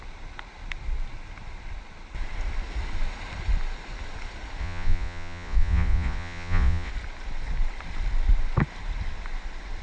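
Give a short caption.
River water rushing and splashing around an inflatable kayak, with wind buffeting the microphone. A few sharp knocks stand out.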